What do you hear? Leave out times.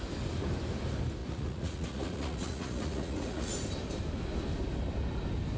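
Freight cars of a CN mixed freight train rolling steadily past close by, a continuous heavy rumble with the clatter of wheels over the rails.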